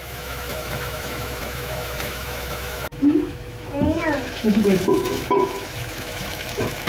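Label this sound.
frying food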